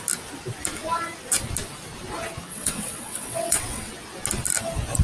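Scattered sharp clicks and light taps at uneven intervals, about a dozen in all: handling noise from fingers and a hand moving on a phone held right up to the microphone.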